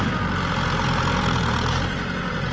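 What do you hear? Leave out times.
Kubota tractor's diesel engine running steadily while the tractor moves along a mound of earth.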